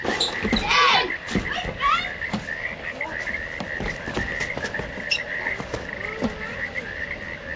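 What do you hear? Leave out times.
A chorus of frogs calling in a steady, fast trill over the hiss of falling rain, with a few louder sweeping calls.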